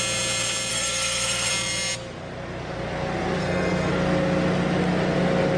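Welding arc buzzing steadily while an aluminum reinforcement is welded over the cracked front frame, then cutting off abruptly about one and a half seconds in. A steady mechanical hum carries on after it.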